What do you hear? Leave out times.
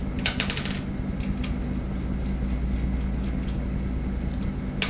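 A steady low electrical hum with a few sharp clicks and clatters, four louder ones spread through, of hard plastic parts and hand tools being handled on a table.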